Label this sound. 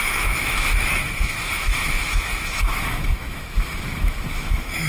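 skis on snow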